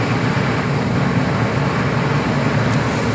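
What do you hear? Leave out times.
Steady road noise inside a moving car's cabin: tyres running on a snow-covered highway over a low engine hum.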